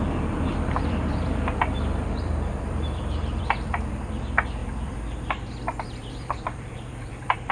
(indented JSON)
{
  "title": "草楠濕地農場, 桃米里, Puli Township - Frogs chirping",
  "date": "2016-04-25 16:07:00",
  "description": "Frogs chirping, Bird sounds\nZoom H2n MS+XY",
  "latitude": "23.95",
  "longitude": "120.92",
  "altitude": "592",
  "timezone": "Asia/Taipei"
}